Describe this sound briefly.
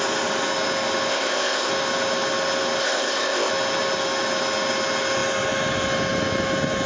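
Leaf blower running steadily with a constant whine, blowing air through a diesel heater's exhaust heat exchanger.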